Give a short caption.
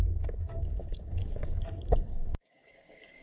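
Underwater sound picked up by a diver's camera: a loud low rumble of water movement with scattered clicks and knocks.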